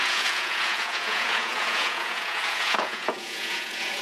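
Ground spinner firecracker (chakri) whirling on the floor, giving a loud, steady hiss as it sprays sparks. Two sharp pops come about three seconds in.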